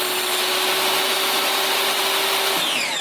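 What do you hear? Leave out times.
A 10-inch corded table saw running at full speed while a board is ripped along the fence.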